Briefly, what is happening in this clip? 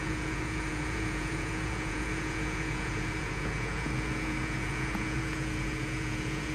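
Ilyushin Il-76TD freighter at close range during pushback: a steady turbine whine over a low rumble.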